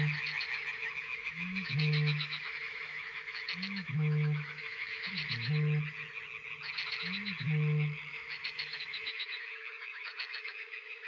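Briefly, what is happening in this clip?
A dense chorus of frogs calling continuously, a high pulsing croaking over a steady lower note.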